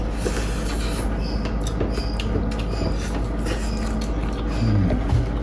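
Soft eating sounds at a table: scattered small clicks and rubbing as hands mix rice and meat on metal plates.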